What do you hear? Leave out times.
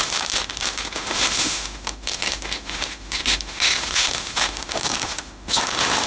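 Plastic courier mailer bag and black plastic wrapping being torn open by hand and cut with scissors: irregular crinkling and tearing of plastic film in bursts, with short pauses between them.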